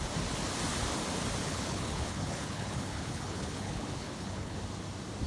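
Ocean surf breaking over rocky outcrops and washing up against a seawall: a steady wash of waves.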